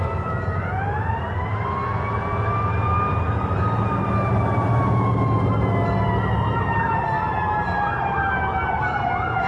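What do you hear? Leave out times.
Several fire engine and police sirens sounding together.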